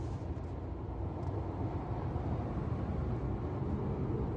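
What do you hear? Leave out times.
Steady road noise inside a car's cabin while cruising on an expressway: a low, even rumble of tyres and engine.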